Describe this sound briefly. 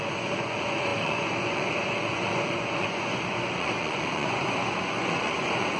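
Boeing 787-8 airliner's jet engines running at taxi power while it taxis, a steady whooshing jet noise with no change in level.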